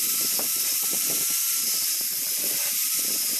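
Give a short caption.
Electric angle grinder with its disc grinding into the steel frame of a kuliglig hand tractor: a steady hiss of grinding with the motor's whine wavering slightly as the load changes.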